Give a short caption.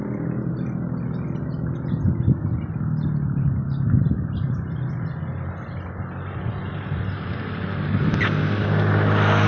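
Motor vehicle engine running steadily.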